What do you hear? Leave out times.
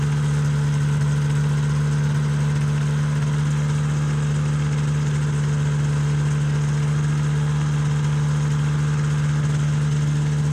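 Powered parachute engine running overhead, its pitch falling slowly as it moves past.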